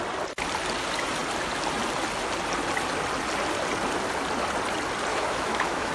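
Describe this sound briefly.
Mountain river running over rocks.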